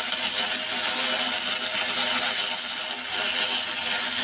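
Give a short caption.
Stick-welding arc of an E6010 electrode burning steadily during an uphill root pass on a pipe joint.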